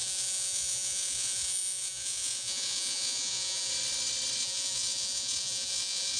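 Table saw running steadily, its blade cutting through a reclaimed hardwood board.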